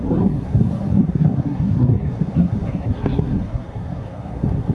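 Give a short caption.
Gusty wind buffeting the microphone outdoors.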